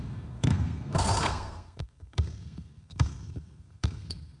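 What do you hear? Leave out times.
A basketball being dribbled.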